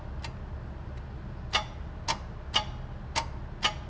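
Sharp metallic clicks at uneven intervals, one or two a second, over a steady low hum, with no engine cranking or firing: the Trailblazer SS's starter circuit clicking as starting is tried, the sign of a dead starter.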